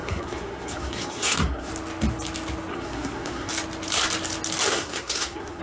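Foil trading-card pack wrappers crinkling and rustling as they are handled and opened with gloved hands, in a few short bursts, over a faint steady hum.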